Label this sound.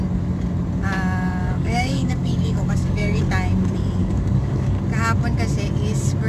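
car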